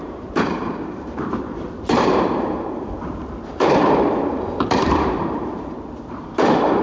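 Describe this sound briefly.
Tennis rally.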